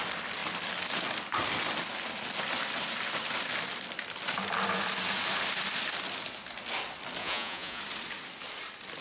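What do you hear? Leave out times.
Popped popcorn pouring out of a plastic bag into plastic five-gallon pails.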